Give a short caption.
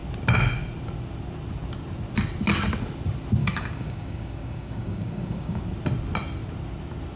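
Short metal tire iron clinking and scraping against a wheel rim while an ATV tire's bead is levered over it by hand. A dozen or so irregular sharp metallic clinks, each with a short ring.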